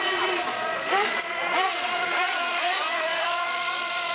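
Several nitro-powered radio-controlled cars' small glow-fuel engines running at high revs in a race, whining in overlapping tones that rise and fall as the throttle opens and closes.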